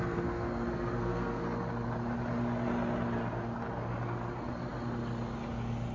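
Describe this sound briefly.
Zero-turn riding mower's engine running steadily while mowing, a constant engine drone that grows louder and softer as the mower moves around the lawn.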